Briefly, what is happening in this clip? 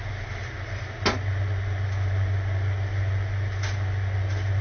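Steady low electrical hum.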